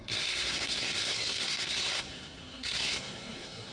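Photographers' camera shutters firing in rapid bursts: one burst of about two seconds starting just after the beginning, then a short half-second burst near the end.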